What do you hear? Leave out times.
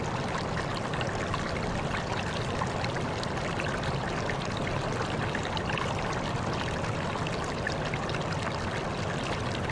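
Steady trickle and splash of circulating aquarium water running into a planted fish tank.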